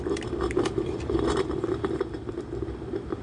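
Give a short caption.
Black & Decker DCM6 single-cup drip coffee maker brewing: its 800-watt heater boils the water with a steady gurgling hiss while hot water runs and splashes from the brew basket, with no filter in it, into the mug.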